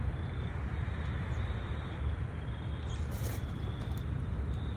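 Outdoor background: a steady low rumble of wind on the microphone, with faint high chirping coming and going. No gunshot.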